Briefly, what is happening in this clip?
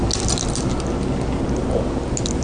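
Hair cracking (sacar los soles): locks of hair twisted and pulled at the scalp, giving scattered sharp crackles and pops.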